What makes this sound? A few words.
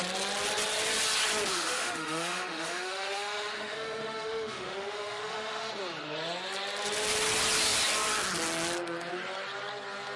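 drifting car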